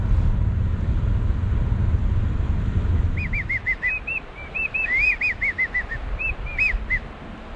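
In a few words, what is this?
bird calls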